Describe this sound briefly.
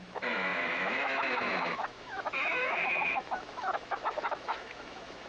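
Domestic chickens clucking.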